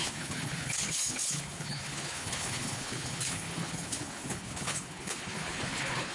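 Hand tools and metal parts clinking and knocking, with a few sharp clicks, a cluster of them about a second in, over a steady low hum of a vehicle engine running.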